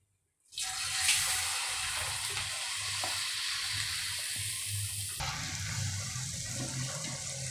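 Bottle-gourd and rice-flour patties sizzling as they deep-fry in hot oil. The sizzle starts suddenly about half a second in, as a patty is slipped into the oil, and then runs on steadily.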